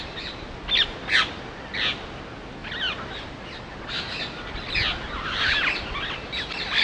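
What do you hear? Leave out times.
Birds chirping and calling in a busy chorus of many short, quick notes, thinning out now and then.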